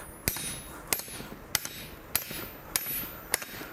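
Hand hammer striking a red-hot bar on the edge of an anvil, bending the end down: about seven evenly spaced blows, under two a second, each with a short metallic ring.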